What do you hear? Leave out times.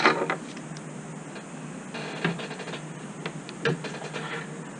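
Light clicks and taps from small metal hand tools such as tweezers being handled on a workbench.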